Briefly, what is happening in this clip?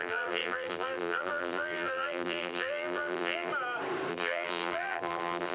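Several voices talking at once in a grandstand crowd, with a steady rumble of race-car engines underneath.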